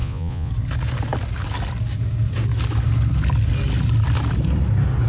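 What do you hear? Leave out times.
Wet gritty sand-cement chunk squeezed and crumbled by hand in a tub of muddy water: water trickling and sloshing, with many small gritty crackles as the chunk breaks apart. A steady low rumble runs underneath.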